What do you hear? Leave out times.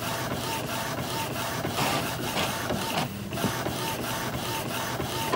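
Epson WorkForce ET-4750 EcoTank inkjet printer printing its vertical alignment test pattern: the print head shuttles steadily across the page, with a few brief pauses.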